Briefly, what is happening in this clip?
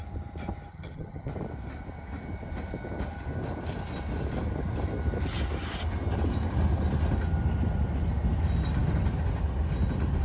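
Set of BNSF diesel-electric freight locomotives passing close by, their engines rumbling loud and building to a peak as the units go past.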